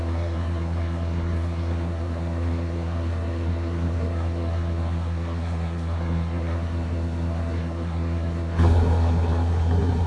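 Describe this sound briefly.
A steady low hum with a few fixed overtones, with two stretches of louder rough noise over it.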